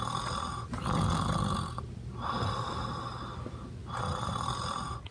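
A person snoring in bed: four long snores in a row, about one every second and a bit, fading out near the end.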